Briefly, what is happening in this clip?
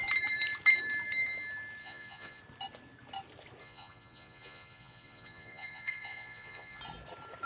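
Nguni cattle wading and drinking in a shallow lake, water sloshing around their legs. High steady ringing tones come and go throughout.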